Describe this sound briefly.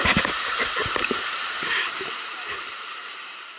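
Waterfall rushing: a steady roar of falling water.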